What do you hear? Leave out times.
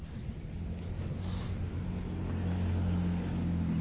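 A motor engine passing by.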